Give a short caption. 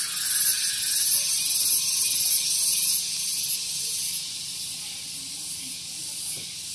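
Cicadas buzzing in the trees, a loud, shrill, high-pitched drone.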